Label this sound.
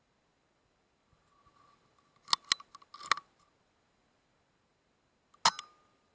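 clicks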